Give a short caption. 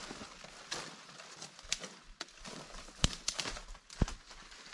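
Irregular rustling and crackling of dry material, broken by sharp snaps.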